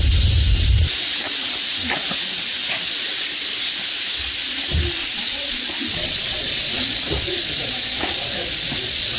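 Wind rumbling on the microphone, stopping suddenly about a second in. After that comes a faint, steady hiss with a few soft ticks.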